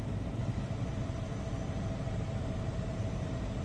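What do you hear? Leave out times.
Helicopter heard from inside the cabin in steady flight: a constant low drone with a few steady whining tones above it, unchanging throughout.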